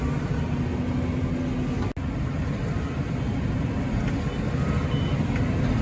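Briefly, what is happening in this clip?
A tractor engine running steadily under baling load, heard from inside the cab as a constant low drone.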